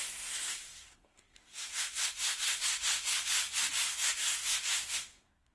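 Boiled, dried wheat grain rustling in a wooden-rimmed wire-mesh sieve (kalbur). First comes a steady rustle as hands rub through the grain; then, after a short pause, the sieve is shaken in a quick rhythm of about four swishes a second. This is sifting the grain to shake out seeds and grit.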